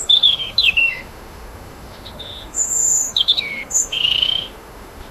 Côtes-d'Armor, France - à pied entre st Brieuc et Paimpol : les oiseaux et la mer
Tréveneuc, France, 8 April 2012, 13:00